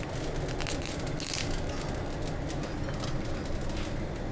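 Curry leaves dropped into a dry cast iron kadai holding mustard seeds: two brief rustling bursts about a half and one and a half seconds in, with faint scattered crackling clicks from the heating pan throughout.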